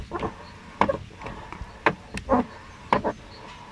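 Lada Vesta door creaking and squeaking as it is swung back and forth: a string of short, irregular squeaks and clicks, one or two a second. The owner is unsure whether it comes from the hinges or from the plastic door check rubbing plastic on plastic, and silicone spray has not cured it.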